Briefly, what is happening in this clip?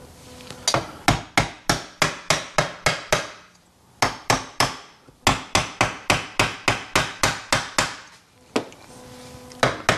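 Soft-faced plastic mallet tapping on a Yamaha HS1 90 twin's aluminium crankcase to drive the case halves together.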